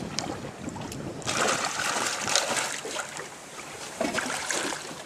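Water splashing and churning at the surface as a hooked fish thrashes there, a hissing rush of spray that starts suddenly about a second in and runs for a couple of seconds.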